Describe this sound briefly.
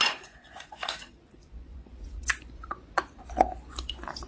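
A thin knife blade scraping and scoring a water-soaked grey block, with irregular short scrapes and sharp clicks, the blade now and then clinking on the metal pan, and water dripping.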